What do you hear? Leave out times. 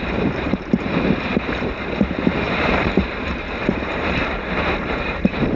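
Wind rushing over a helmet-mounted camera while riding a dirt trail, with irregular sharp knocks and rattles as the bike goes over bumps.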